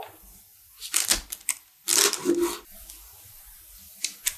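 A knife cutting down through the edge of a chocolate sponge cake: a few short crisp scraping and crunching strokes as the blade saws through the sponge and reaches the parchment paper beneath, the loudest about halfway through.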